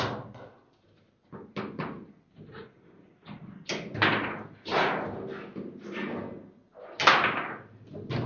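Foosball table in play: a rapid, irregular string of sharp knocks and bangs as the plastic figures strike the ball and it hits the table's sides.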